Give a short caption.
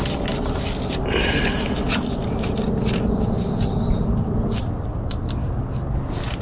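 Hand work on a carburetor spacer and its gaskets.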